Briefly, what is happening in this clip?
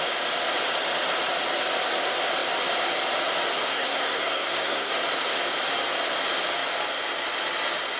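Turbocharger-based homemade turbojet engine running on LPG and kerosene: a loud jet roar with a high turbine whine.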